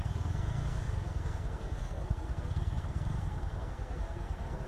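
Motorcycle engine running on the move, with a steady low rumble of wind buffeting the microphone.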